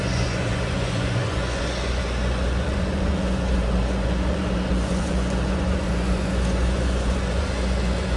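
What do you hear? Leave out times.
Large radio-controlled Caterpillar excavator model running as it digs.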